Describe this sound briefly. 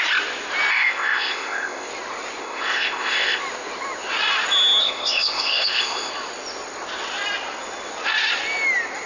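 Several birds calling: scattered chirps and short whistled glides.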